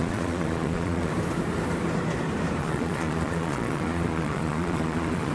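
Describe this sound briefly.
Vintage Nuffield tractors and Dronningborg combines running steadily while harvesting: a continuous, even drone of several engines and machinery working together.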